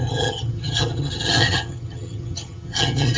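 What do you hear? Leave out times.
A knife is drawn through set rennet curd in a stainless steel pot, scraping and rubbing against the pot's side in a series of strokes. This is the cutting of the curd in cheesemaking.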